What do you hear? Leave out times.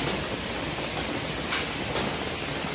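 Heavy hail and rain pouring down, a dense steady hiss heard in three successive clips, with a few sharp clicks in the first.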